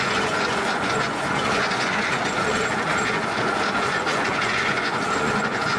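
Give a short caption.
A 10¼-inch-gauge narrow-gauge steam train on the move, heard from the carriage just behind the locomotive: a steady, loud running noise with the clickety-clack of the wheels over the rail joints.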